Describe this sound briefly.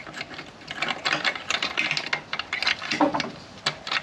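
Irregular clicks and short runs of clinking from metal transmission parts being handled and fitted, as the Honda Prelude gearbox's shift lever assembly is set into its selector housing on the case.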